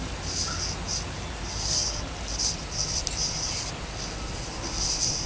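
Insects chirping in short, high-pitched pulses that repeat irregularly, over a low steady rumble.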